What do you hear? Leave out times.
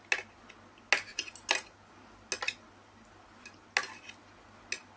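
Metal spoon and fork clinking and scraping against a plate while eating: many sharp, irregular clicks, some in quick clusters.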